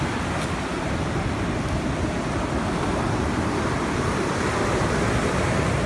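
Steady wind buffeting the microphone, with the wash of surf behind it.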